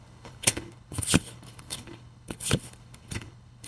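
Pokémon trading cards being flipped through in the hand, each card slid off the front of the stack: six or so brief, quiet swishing snaps spread across the few seconds.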